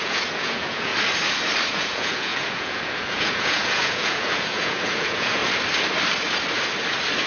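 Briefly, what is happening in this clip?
Coal hopper cars of a long Conrail coal train rolling past close by: a steady rumble with the clickety-clack of steel wheels over the rail joints.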